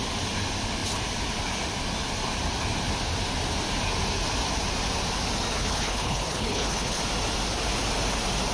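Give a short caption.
Steady rushing of an artificial rockwork waterfall and the water running below it, a constant loud hiss with no break.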